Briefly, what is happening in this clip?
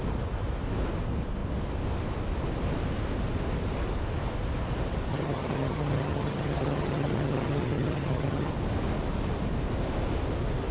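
Steady low rumble of a vehicle driving along a road: tyre and wind noise, with wind buffeting the microphone.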